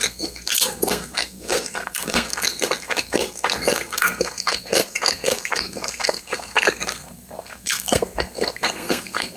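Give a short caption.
Close-miked chewing with many sharp, rapid crunches and wet mouth sounds.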